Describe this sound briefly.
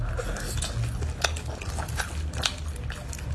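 Close-miked eating of a spicy braised rabbit head: chewing and biting, with many irregular sharp clicks and wet smacks as meat is torn from the bones with gloved fingers, over a low steady hum.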